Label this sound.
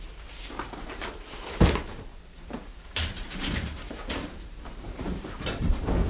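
door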